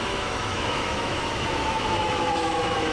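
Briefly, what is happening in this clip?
X'trapolis electric multiple unit pulling into a station platform. The rumble grows louder as it draws alongside, and several whining tones from its traction motors fall steadily in pitch as it slows to stop.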